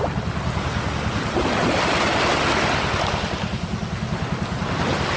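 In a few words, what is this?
sea waves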